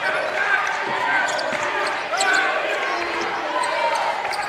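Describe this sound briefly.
A basketball being dribbled on a hardwood gym floor, faint short bounces under scattered voices of players and spectators in the hall.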